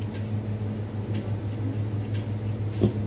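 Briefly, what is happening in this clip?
Small handling sounds of a mini rotary tool's plastic collet nut being unscrewed by hand: faint ticks and rubbing.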